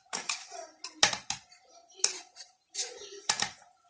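Steel knife blade clinking and scraping against a steel plate as set besan barfi is cut and a piece pried loose, a string of sharp, irregular clinks.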